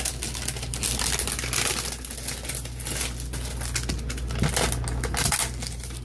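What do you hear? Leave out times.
Crinkling and rustling of plastic as a clear stamp set in its plastic sheet is sorted through and handled, with a few light taps.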